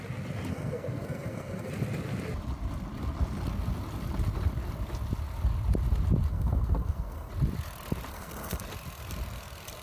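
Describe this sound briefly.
Bicycle rolling over a wooden boardwalk.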